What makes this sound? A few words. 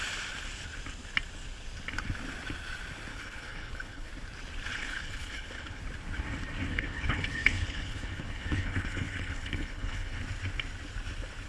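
skis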